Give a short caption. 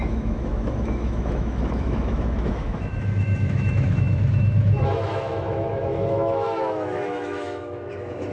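Amtrak passenger trains passing close by: diesel locomotive engine rumble and wheels rolling and clacking over the rails. Several-note locomotive air horn chords sound repeatedly.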